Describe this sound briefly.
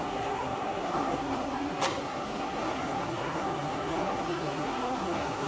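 Steady mechanical hum of a 55-ton vertical dental floss making machine running, with scattered sharp clicks and knocks.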